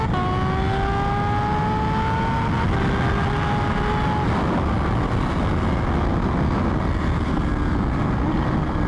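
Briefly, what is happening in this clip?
Kawasaki Ninja H2's supercharged inline-four accelerating through the gears, over heavy wind rush.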